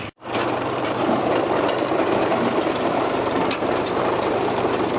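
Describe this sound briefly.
Tractor engine running steadily under load, driving a Shaktiman-Grimme potato harvester whose conveyors and sorting webs keep up a dense, even mechanical noise.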